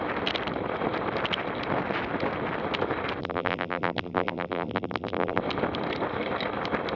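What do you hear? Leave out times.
A vehicle running under heavy wind noise on the microphone, with many small knocks.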